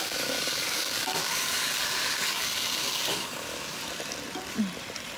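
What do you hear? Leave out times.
Raw chicken strips sizzling in a hot non-stick frying pan on a camp stove as a spatula stirs and scrapes them.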